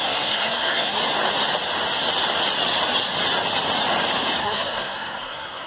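Gatimaan Express passenger coaches rushing past at speed as a loud, steady roar. It fades away in the last second or two as the end of the train goes by.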